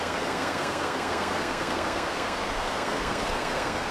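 Mountain stream rushing over rocks in whitewater rapids, a loud, steady hiss of water.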